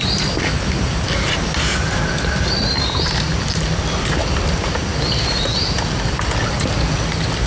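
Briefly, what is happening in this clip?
Forest ambience.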